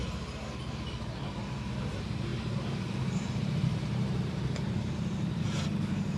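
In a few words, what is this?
motorcycle engine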